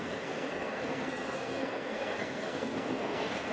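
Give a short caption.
Intermodal freight train cars, trailers on flatcars and containers, rolling steadily past close by: a continuous loud noise of steel wheels running on the rails.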